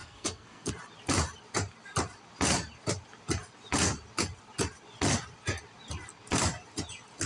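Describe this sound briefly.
A stick beating a round, dark pan.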